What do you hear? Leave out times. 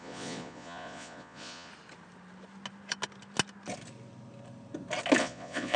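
Car keys jangling and clicking in the ignition, in two short clusters, with scattered small clicks before them. The key is being turned, but the engine does not start.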